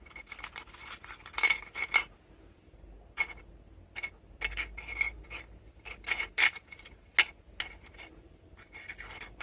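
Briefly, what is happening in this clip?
Small crunchy butter cookies pushed and shuffled by hand across a ceramic plate: bursts of light scraping and clicking, with a faint high ring under them.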